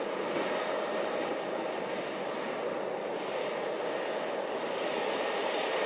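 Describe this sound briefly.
Airbus A320-211's CFM56-5A jet engines as the airliner taxis: a steady rushing hum that slowly grows louder.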